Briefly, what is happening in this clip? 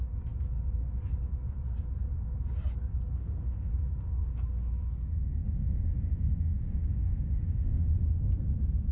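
Interior noise of a Siemens S-103 (Velaro E) high-speed train running between stations: a steady low rumble with a faint whine and a few light clicks.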